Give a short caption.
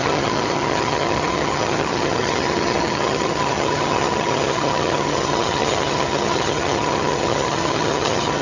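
A small lathe turning a wooden handle blank, with its dust extraction running.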